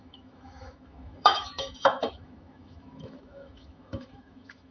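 Serving bowl clinking against a steel dinner plate as vegetable sabzi is tipped out of it: a cluster of sharp, ringing clinks about one and a half seconds in and another just after two seconds, then a few faint ticks.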